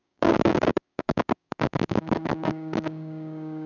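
Harsh bursts of static that cut in and out abruptly, giving way to a steady buzzing hum that stops suddenly near the end. This is interference on the audio channel of an analog FPV video link rather than sound from the plane.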